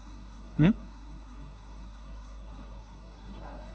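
Steady electrical mains hum, with a man's short questioning "hmm?" about a second in.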